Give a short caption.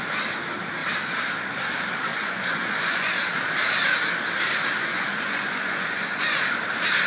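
A large flock of American crows flying over toward their evening roost, many birds cawing at once in a dense, continuous chorus.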